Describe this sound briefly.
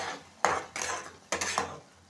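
A white plastic spatula stirs and scrapes thick masala around a non-stick kadai, with repeated knocks against the pan.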